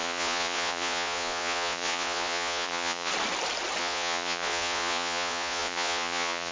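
Flowing river water: a steady, even rush of running water.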